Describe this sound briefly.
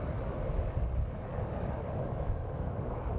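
Cessna 208 Caravan's single turboprop engine and propeller running steadily as the aircraft rolls along the runway, with wind rumbling on the microphone.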